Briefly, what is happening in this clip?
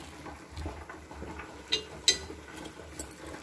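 A pot of basmati rice boiling hard in water on a high gas flame, bubbling steadily, the rice about half cooked. A few sharp metal clinks of a strainer spoon against the pot come through as the rice is scooped out.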